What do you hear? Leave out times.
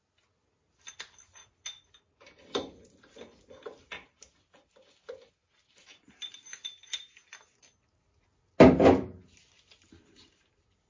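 Steel pieces of a harmonic balancer installer being handled and fitted together: light metallic clinks and clicks, some ringing briefly.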